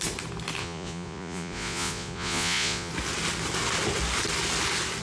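Bubble wrap and plastic packaging rustling with small crackles as hands dig into a cardboard box and lift out a wrapped item.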